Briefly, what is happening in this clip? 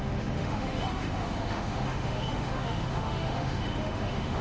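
Fire truck engine running steadily at the fire scene, with a steady run of short, high, evenly spaced beeps throughout.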